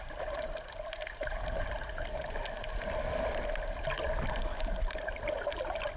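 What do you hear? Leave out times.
Muffled underwater sound through a camera's waterproof housing: water sloshing and gurgling past the microphone over a steady hum.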